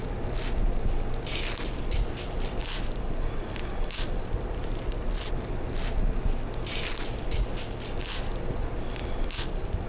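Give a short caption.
Cotton round being dabbed and rubbed close against the microphone.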